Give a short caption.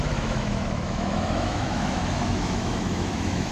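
A bus ploughing through floodwater close by: its wheels churn up a loud, steady rush and splash of water over the low running of its engine.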